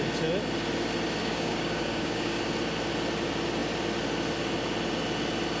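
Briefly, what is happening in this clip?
LS compact tractor's diesel engine running steadily at raised throttle, driving a skid steer hydraulic auger on the front loader as it turns down into hard, dry soil.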